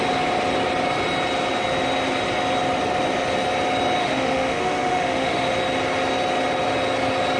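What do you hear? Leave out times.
Heavy diesel machinery of a concrete pour, the concrete pump truck and ready-mix mixer trucks, running steadily with a loud, constant whine.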